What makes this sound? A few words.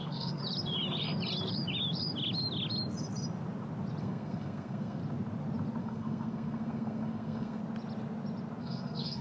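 bird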